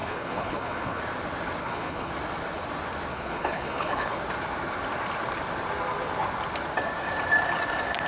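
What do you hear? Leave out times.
Boat engine running steadily, heard as a low even rumble.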